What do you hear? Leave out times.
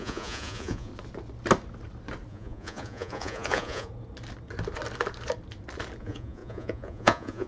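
Light clicking of cards being handled.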